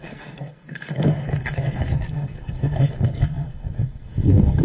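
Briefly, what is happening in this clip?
Underwater scuba diver's breathing through a regulator: long rumbling bursts of exhaled bubbles that come and go, with short hisses of inhalation in between.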